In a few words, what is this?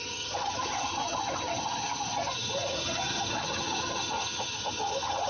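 lathe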